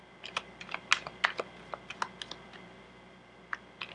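A deck of tarot cards being shuffled by hand: a quick irregular run of sharp card clicks and snaps, then a pause and one last click near the end.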